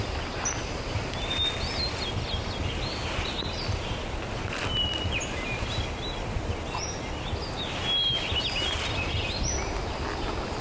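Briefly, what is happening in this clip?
Forest ambience: small birds chirping in short, high calls scattered throughout, over a low background rumble.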